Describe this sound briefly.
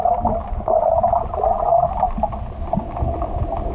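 Muffled underwater sound from a camera held under the water while snorkelling: water gurgling and sloshing against the housing.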